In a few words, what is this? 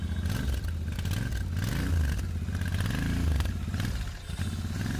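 motorcycle engine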